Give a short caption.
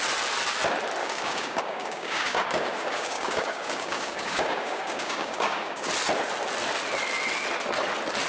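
Fireworks going off in a dense, unbroken barrage of rapid cracks and pops.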